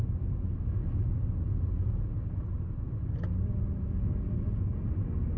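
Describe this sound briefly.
Highway road noise inside a moving car: a steady low rumble of tyres and engine.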